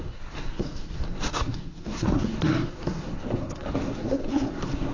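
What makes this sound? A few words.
pigeon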